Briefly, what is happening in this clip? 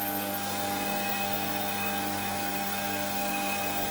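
Steady electrical mains hum from a variac feeding a lamp load through a vintage Ferranti electricity meter at about 120 volts.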